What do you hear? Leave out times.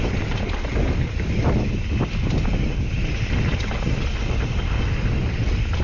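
Mountain bike rolling fast down a dirt singletrack: steady wind buffeting on the microphone over the low rumble of the tyres, with occasional knocks and rattles from the bike over bumps.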